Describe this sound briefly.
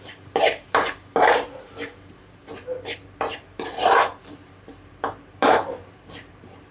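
A metal spoon scrapes and stirs frying onions and spice powders around a metal kadai in a run of irregular rasping strokes with short gaps between them. The onion masala is being cooked with the powders.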